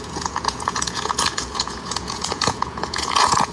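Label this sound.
card pack wrapper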